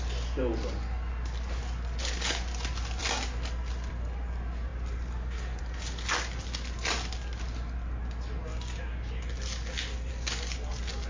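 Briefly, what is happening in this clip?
Wrappers of Bowman University Chrome trading-card packs crinkling and tearing as the packs are opened.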